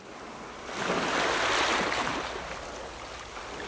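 Ocean waves washing, fading in at the start and swelling about a second in.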